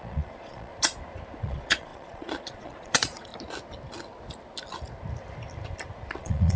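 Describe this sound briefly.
Close-miked eating of rice with mutton paya (goat trotter) curry by hand: wet chewing and lip-smacking with many short sharp clicks, and squelching as the fingers work the rice into the gravy.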